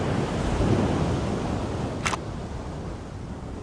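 Sea surf breaking and washing over coastal rocks, with wind on the microphone, as a steady rushing noise. A single sharp click about two seconds in, after which the surf sounds quieter.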